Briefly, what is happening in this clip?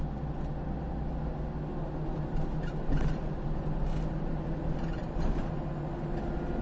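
Inside a worn Scania CL94UB city bus.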